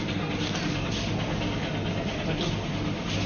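An engine running steadily, heard as a low, even hum, with a few faint rustles over it.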